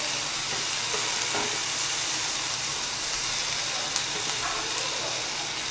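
Sliced onions and chopped tomato sizzling in olive oil in a nonstick frying pan: a steady frying hiss, with one faint click about three and a half seconds in.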